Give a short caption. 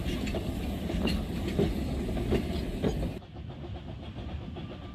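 Narrow-gauge railway carriages rolling past, their wheels clicking over the rail joints. After a cut, a small narrow-gauge steam locomotive approaches hauling carriages, its fast, even exhaust beats growing steadily louder.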